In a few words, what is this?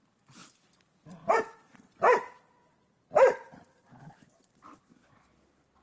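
dog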